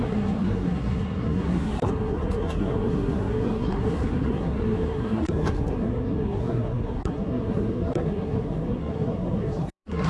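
Airliner cabin noise in flight: a steady low rumble of engines and airflow with a faint steady hum. A few light clicks and taps sound over it.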